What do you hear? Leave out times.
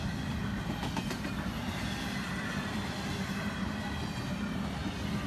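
Freight cars of a Florida East Coast Railway intermodal train rolling past: a steady, loud rumble of steel wheels on the rails, with a thin, wavering high squeal from the wheels above it.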